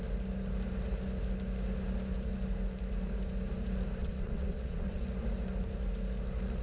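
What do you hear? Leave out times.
Motorboat engine running steadily under way, a constant low drone with a few steady tones in it, over the rush of water from the wake and wind on the microphone.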